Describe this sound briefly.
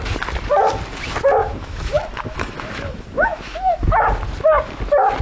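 Hounds barking at a treed mountain lion.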